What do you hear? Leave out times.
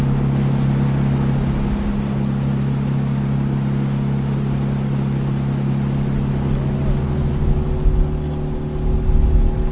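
Motorboat engine running steadily under way across open water, with wind and water noise.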